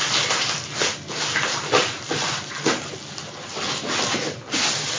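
Thin plastic packaging bag rustling and crinkling in irregular crackles as it is handled and pulled off a cardboard box.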